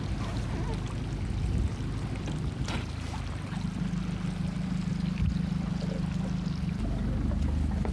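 Low, steady rumble of a small boat on open water, with a faint low hum partway through and a couple of light knocks.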